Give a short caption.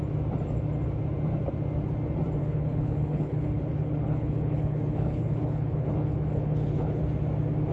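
Inside a KiHa 75 diesel railcar on the move. The diesel engine drones steadily.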